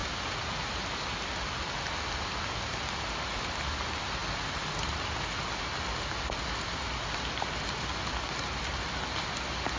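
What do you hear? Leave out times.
Steady rain falling onto a flooded pond and the leaves around it, with an occasional single drop ticking close by.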